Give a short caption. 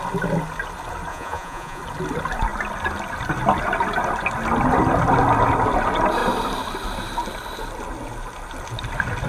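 Scuba diver's regulator breathing underwater.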